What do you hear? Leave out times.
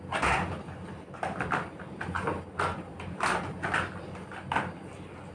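Hard plastic toy cars knocking and clattering against each other as a child handles them.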